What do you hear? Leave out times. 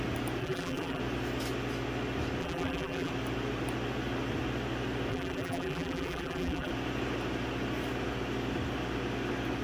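Laser engraver running as it burns a design into wood.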